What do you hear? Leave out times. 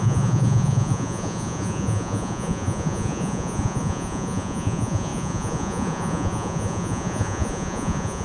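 Crickets trilling: one continuous high trill.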